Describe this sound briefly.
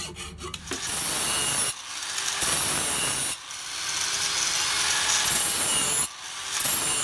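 A hacksaw cuts copper sheet held in a vise with quick, even strokes.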